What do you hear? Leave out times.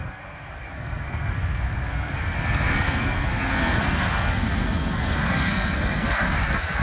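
Jet engines of a twin-engine widebody airliner at takeoff thrust on its takeoff roll.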